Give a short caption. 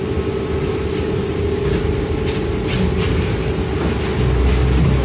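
Cabin sound of a Trolza-5265.00 Megapolis trolleybus: a steady hum throughout, with a few dull thumps.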